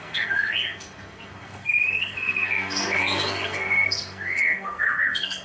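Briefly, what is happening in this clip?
Birds chirping and calling in a string of short, varied chirps and slurred notes, over a faint low steady hum.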